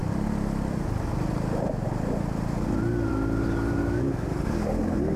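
Motorcycle engines running, with a higher note that rises and then holds for about a second in the middle.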